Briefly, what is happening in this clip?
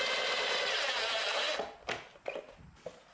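DeWalt cordless impact driver driving pocket-hole screws into barn boards, joining the glued boards. It runs in three bursts.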